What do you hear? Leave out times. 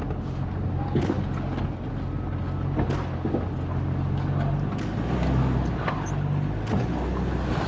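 Toyota Land Cruiser 80 Series engine heard from inside the cab, running at crawling speed over rock ledges, with scattered knocks and rattles from the truck body and gear.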